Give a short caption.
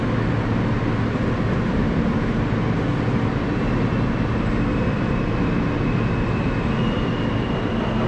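New York City subway train running, heard from inside the car: a steady rumble with a low electric motor hum.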